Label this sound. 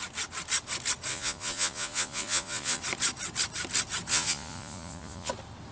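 hand saw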